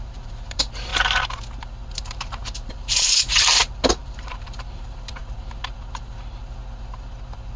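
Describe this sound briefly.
Handling noises from a plastic RC car chassis being turned over and set down on a workbench.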